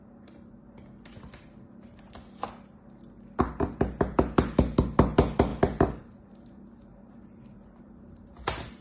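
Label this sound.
tapping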